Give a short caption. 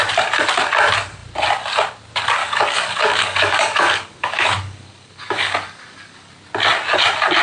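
A wire whisk beats thick pumpkin batter in a bowl until it is smooth and free of lumps.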